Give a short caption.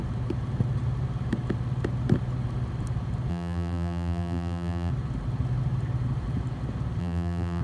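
A steady low hum, like a motor or machine running.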